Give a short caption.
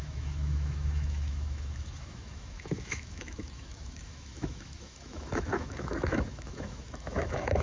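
Cardboard box being handled and opened.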